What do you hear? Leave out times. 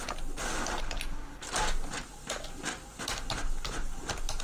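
Desktop printer printing: a fast, uneven run of mechanical clicks.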